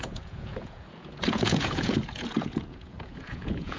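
A quick cluster of knocks and rattles on a plastic kayak hull, starting about one and a half seconds in and lasting about a second, over a steady low rumble of wind on the microphone.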